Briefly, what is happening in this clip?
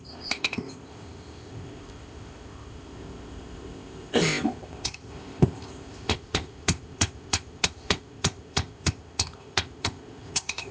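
Hand hammer striking an axe head on a steel anvil block, with metallic clinks.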